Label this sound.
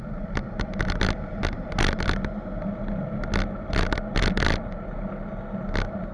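wind noise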